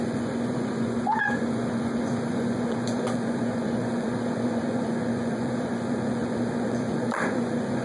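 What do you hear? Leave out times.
Domestic cat chirping at squirrels it cannot reach.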